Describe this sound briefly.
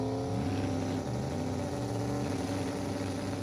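Turbocharged 4.6-litre two-valve V8 of a New Edge Mustang GT drag car at high revs in several cut-together clips. First it climbs in pitch through the gears as it pulls away and fades.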